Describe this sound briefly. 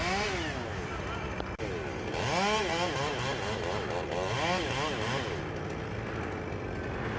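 Chainsaw running high in a tree, revved up and back down in repeated bursts as it cuts.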